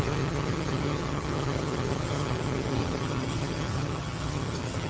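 Komatsu PC390 hydraulic excavator's diesel engine running as it digs, a steady deep hum with a heavy noisy wash over it.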